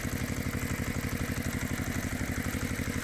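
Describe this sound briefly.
Tractor engine idling with an even, steady chug.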